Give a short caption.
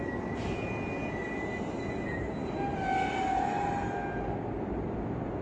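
Hanshin 5000 series commuter train pulling into a station and coming to a stop.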